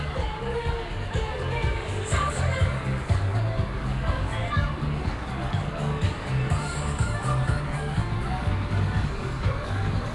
North Sichuan Road, Shanghai - on the road
Walking on the road, After driving an ambulance warning sound, Traffic Sound, Store noisy sound, Binaural recording, Zoom H6+ Soundman OKM II
Shanghai, China, 23 November 2013